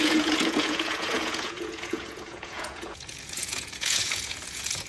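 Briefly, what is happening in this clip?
Berry lemonade poured over ice into a glass jar.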